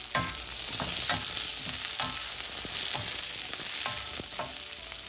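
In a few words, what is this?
frying onions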